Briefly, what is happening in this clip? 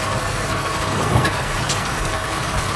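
Steady machine hum with a constant tone over a hiss.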